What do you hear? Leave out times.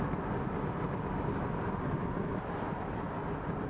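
Loud vehicle and traffic noise, cut into sections that change abruptly several times.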